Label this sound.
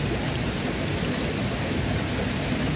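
stream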